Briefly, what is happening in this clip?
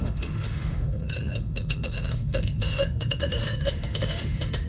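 Ethyl alcohol poured from a plastic wash bottle into a narrow graduated cylinder: liquid running in with many small clicks, and a tone that rises steadily as the cylinder fills.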